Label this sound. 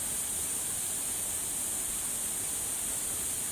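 waterfall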